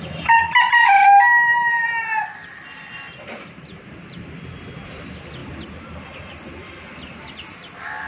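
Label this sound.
rooster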